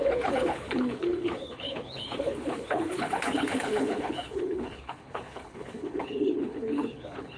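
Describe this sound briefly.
Domestic pigeons cooing over and over.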